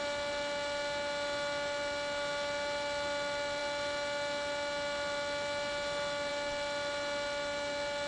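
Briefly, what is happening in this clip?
Motor and propeller of an FPV model plane, heard through its onboard camera.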